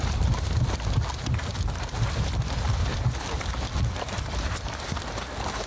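Soldiers running in boots across grass with packs and rifles: footfalls and rattling kit under a constant rushing, crackling noise with a pulsing low rumble.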